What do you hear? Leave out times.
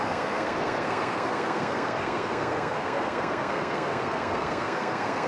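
Fast mountain river rushing through whitewater rapids over rocks: a steady, unbroken wash of water noise.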